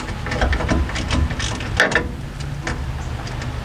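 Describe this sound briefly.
Hand ratchet with a 10 mm socket clicking in short runs as it backs out a bolt holding the rear brake wheel cylinder to the backing plate.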